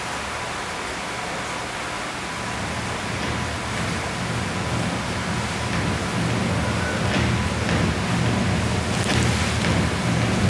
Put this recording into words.
participants in ignaz schick, martin tétrault, and joke lanz's turntable workshop interpret the sounds of the rainstorm happening outside in realtime. the sounds of the rain and thunder can be heard through the open windows.